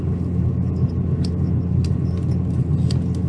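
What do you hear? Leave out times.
Carving knife making short paring cuts into a small basswood ball: a series of crisp little slicing scrapes and ticks, irregularly spaced, over a steady low hum.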